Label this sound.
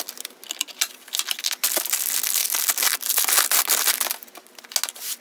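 plastic packaging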